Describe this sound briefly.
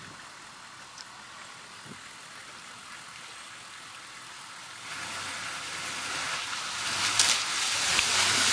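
Small bus driving through shallow floodwater, its wheels throwing up water with a rushing splash.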